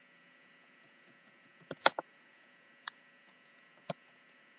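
A few sharp computer keyboard keystroke clicks: a quick group of three about one and a half seconds in, then single clicks about a second and two seconds later, over a faint steady hum.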